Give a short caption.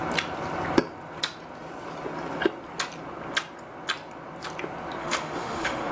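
Close eating sounds: chewing and mouth smacks, with many sharp clicks and small taps at irregular intervals as food is picked and dipped in a sauce bowl.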